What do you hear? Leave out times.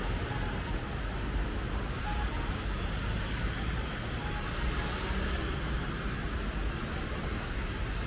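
Busy city road traffic.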